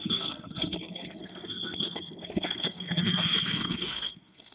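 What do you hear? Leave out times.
Tracked rice combine harvester running as it crawls over the field: a rattling, hissing machine noise that surges and eases, with a thin steady high whine over it.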